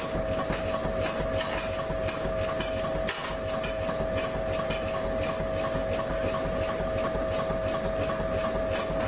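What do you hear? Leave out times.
Mechanical power hammer forging hot steel, striking in a rapid, even rhythm of blows over a steady tone from the machine.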